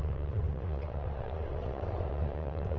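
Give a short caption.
Steady low outdoor rumble.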